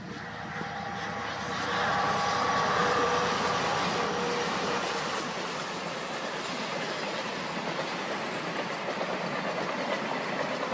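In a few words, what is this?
passenger train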